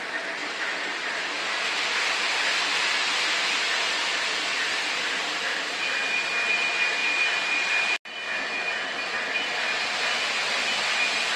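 O gauge model trains running on three-rail track: a steady rolling rumble of wheels and motors, with a thin steady whine joining about five seconds in. The sound cuts out for an instant about eight seconds in, then carries on.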